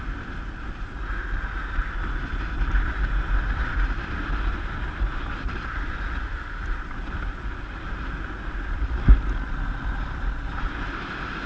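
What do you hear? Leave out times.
Airflow buffeting the camera microphone during a paraglider flight: a steady, gusting wind rumble with a hiss that swells and fades.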